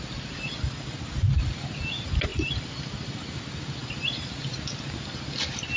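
Short, high two-note chirps from a small creature repeat every second or so. There are a couple of dull low thumps about a second in, then a single sharp click, the loudest sound, about two seconds in.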